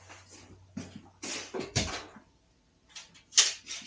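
Footsteps across a concrete shop floor, then a few knocks and rustles as tools are handled at a shelf, the loudest knock a little under three and a half seconds in.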